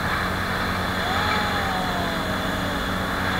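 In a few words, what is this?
engine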